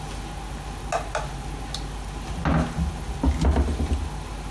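Metal kitchen tongs clicking and tapping against a ceramic plate as pieces of steamed okra are set down: two light clicks about a second in, then a couple of duller knocks later.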